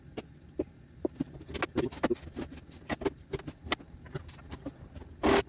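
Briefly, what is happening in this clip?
Cedar boards and clamps handled during a glue-up: scattered light knocks and clicks.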